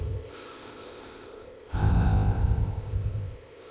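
A person breathing slowly and audibly while holding a yoga stretch. One breath trails off in the first half second, and a second long breath starts about two seconds in and lasts nearly two seconds.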